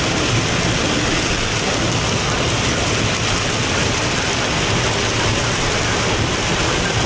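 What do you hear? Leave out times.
Heavy rain beating on a car's roof and windshield, heard from inside the car: a loud, steady, dense hiss with no break.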